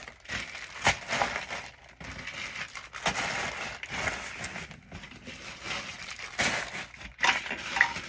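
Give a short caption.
Medical supplies being packed by hand into a bag: packaging rustling.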